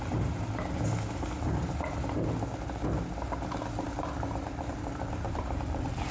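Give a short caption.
Spinach purée sizzling in a hot steel kadhai over fried onion and besan masala while a wooden spatula stirs it: a steady sizzle with frequent light scrapes and taps.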